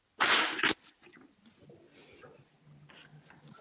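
A short hiss on a video-call microphone ending in a sharp click within the first second, then the call audio drops to silence for about three seconds.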